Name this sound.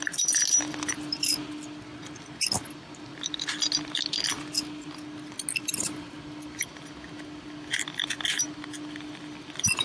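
device parts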